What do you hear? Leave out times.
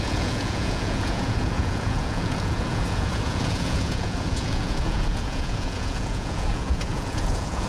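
Steady road and engine noise of a moving vehicle, heard from inside the cabin, with a deep rumble.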